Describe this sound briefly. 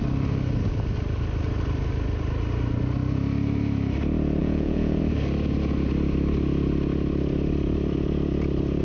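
Dirt bike engine running hard, its pitch climbing and dropping back again and again as the throttle opens and closes and the gears change.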